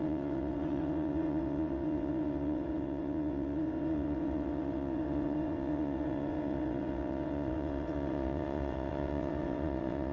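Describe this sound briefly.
Airbus A320's jet engines heard from inside the passenger cabin while the airliner climbs after takeoff: a loud, steady drone with several unchanging tones running through it.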